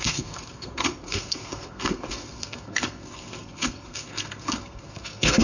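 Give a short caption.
Risen yeast naan dough being kneaded and punched down by hand in a bowl: irregular soft squelching and slapping as the fist presses in, knocking the air out of the dough.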